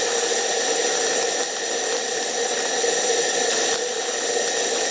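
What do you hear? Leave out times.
Stick welding arc with 3/32-inch 7018 low-hydrogen rod, a steady crackling hiss, as a weld bead is laid into the V-ground crack of a cast iron exhaust manifold. A gas heating torch flame burns on the part at the same time, keeping it hot.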